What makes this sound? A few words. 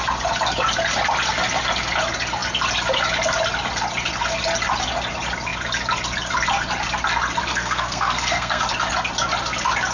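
aquarium water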